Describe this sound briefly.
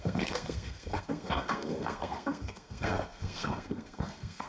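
Dogs making short, irregular noises, one after another.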